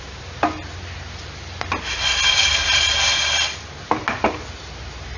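Dry lentils swishing and rattling across a nonstick frying pan as it is shaken and stirred during dry-roasting, with a few sharp clicks of grains or the spatula against the pan. Two rushes of swishing, at the start and in the middle; the sound cuts off suddenly near the end.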